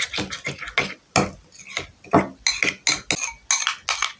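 Metal spoon stirring a thick paste in a glass bowl, clinking and scraping against the glass in a quick, uneven run of clicks, several a second.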